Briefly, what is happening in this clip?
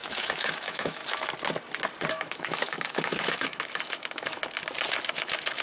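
Dry cat food pouring from a plastic container into a stainless steel bowl: a dense, irregular run of clicks and rattles as kibble hits the metal.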